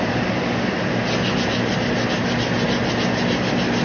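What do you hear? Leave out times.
A hand nail file rubbing back and forth across a long acrylic nail in short scratchy strokes, over a steady machine hum like a fan.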